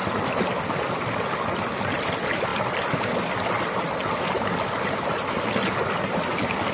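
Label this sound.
stream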